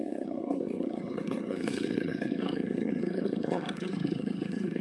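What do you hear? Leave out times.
Stihl chainsaw running as it cuts a merbau log.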